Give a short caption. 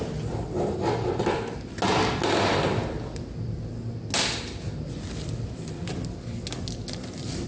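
Screwdriver working screws out of a Kyocera TASKalfa copier's fuser unit: scattered light clicks and metal scrapes.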